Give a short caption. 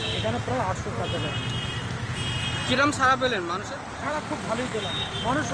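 A man talking, with street traffic behind him: a steady engine hum and a few short, high horn toots.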